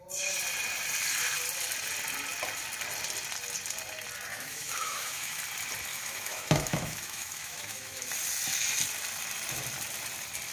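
Marinated seer fish steaks sizzling in oil on a hot dosa tawa as the pieces are laid down one by one, with one loud knock about six and a half seconds in.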